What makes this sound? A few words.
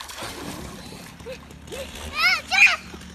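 splashing water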